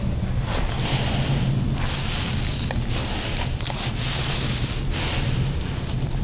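A dog sniffing and breathing right at the microphone, in short hissy bursts every second or so.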